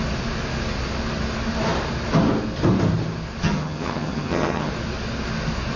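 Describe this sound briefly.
Commercial conveyor dishwasher and dish-room machinery running with a steady hum and rushing noise. A few brief clattering knocks come through.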